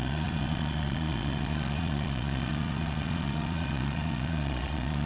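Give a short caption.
Kubota BX23S compact tractor's three-cylinder diesel engine running as the tractor works in mud.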